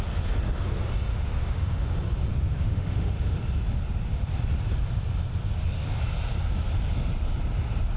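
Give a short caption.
Jet airliner engine noise.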